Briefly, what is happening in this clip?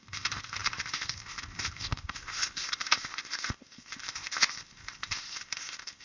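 A sponge and fingers rubbing and smoothing oil-soaked copy paper on a plastic sheet: a soft, irregular scratchy rubbing with many small clicks and crinkles.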